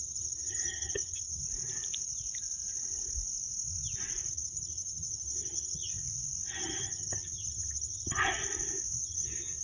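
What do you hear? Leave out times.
Steady, high-pitched chorus of insects in wet forest, unbroken throughout, with scattered short, faint calls over it.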